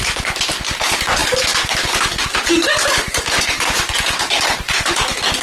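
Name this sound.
hand slapping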